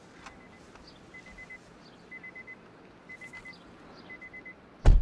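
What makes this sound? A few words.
car chime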